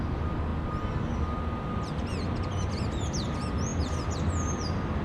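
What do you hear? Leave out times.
Birds chirping over a low, steady hum of traffic.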